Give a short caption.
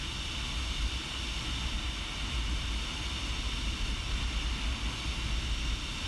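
Zipline trolley pulleys running along the steel cable at speed, a steady high whine and rush, with wind buffeting the microphone.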